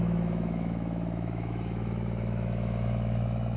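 Diesel engine of a semi truck passing close by and pulling away, a loud, deep steady drone whose pitch dips slightly as the truck goes past.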